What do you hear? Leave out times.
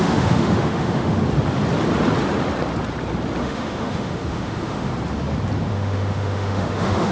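Ocean surf breaking on a sandy beach.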